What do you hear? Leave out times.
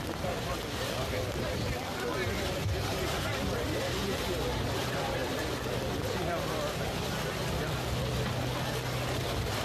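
Indistinct chatter of several people talking over a low steady hum and a rumble of wind on the microphone.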